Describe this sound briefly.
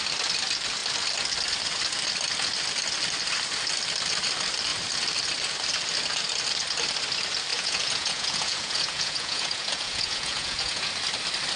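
Hail and heavy rain pelting a paved street in a thunderstorm: a dense, steady hiss full of sharp ticks from the stones striking.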